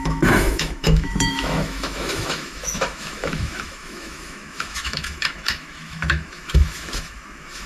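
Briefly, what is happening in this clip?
Irregular clicks, taps and knocks of small objects and tools being handled on a workbench.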